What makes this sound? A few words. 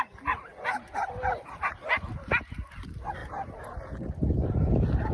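dog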